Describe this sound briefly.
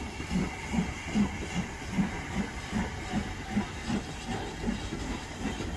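Steam locomotive 30541, a Southern Railway Q class 0-6-0, starting a train.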